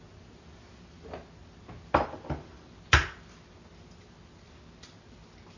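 A few sharp clinks and knocks of dishes being handled on a kitchen counter, two close together a little past one and a half seconds in, and the loudest, a ringing clink, about two and a half seconds in.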